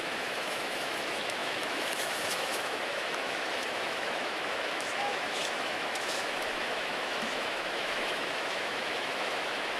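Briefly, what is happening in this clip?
A small creek in high, fast spring runoff, its water rushing past in a steady, even roar.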